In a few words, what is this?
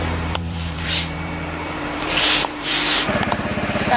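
engine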